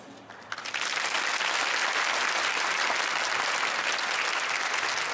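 Large audience applauding, the clapping starting about half a second in after a brief hush and then continuing steadily.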